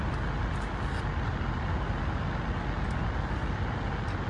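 Steady low rumble and hiss of a car interior, the background hum of the stationary car, with a few faint ticks.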